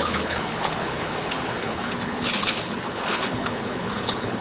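Scissors snipping and metal spoons and ladles clinking against bowls and pots at a food stall counter, a scatter of short sharp clicks with a brighter cluster about halfway through, over a steady background din.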